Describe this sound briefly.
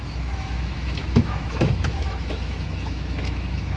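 Water poured from a plastic jug into a plastic spray bottle, with a few sharp knocks of plastic being handled.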